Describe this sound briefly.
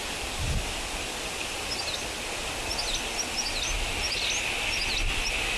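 Small songbirds giving short, high chip notes that slur downward, in quick runs of two to four, several times over. Under them are faint low wind rumble and a few soft thumps.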